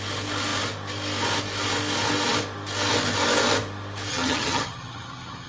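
Bristle brush held against the spinning soft buffing wheel of a bench polishing machine, rasping in four passes with short breaks, over the steady hum of the machine's motor. The rasping stops a little before the end, leaving only the motor hum.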